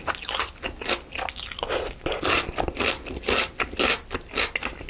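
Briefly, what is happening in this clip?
Biting and chewing of yangnyeom (sweet-spicy sauce-glazed) fried chicken drumsticks, picked up close by microphones: irregular crisp crunches and chewing sounds, on and off.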